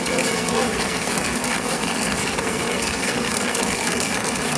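Honeybees making a rapid, continuous tapping, many small ticks over a steady buzzing hum.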